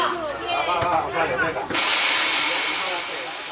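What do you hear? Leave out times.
People talking.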